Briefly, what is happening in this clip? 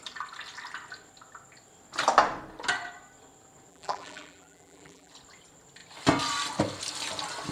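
Water at a kitchen sink as washed raw chicken pieces are handled and left to drain: a few splashes and knocks.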